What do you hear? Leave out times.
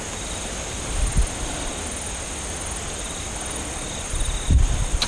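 Fly rod and reel being handled and cast.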